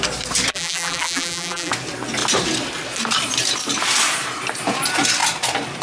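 Clothes hangers clicking and scraping along a metal clothing rail as garments are pushed aside: a run of light clicks, with a louder clatter about five and a half seconds in.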